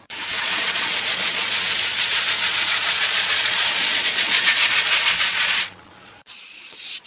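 Foam cleaner being scrubbed by hand into the textured vinyl tolex of an amp cabinet, a steady rasping rub for about five seconds. After a short pause, an aerosol can of foam cleaner sprays in several short hissing bursts.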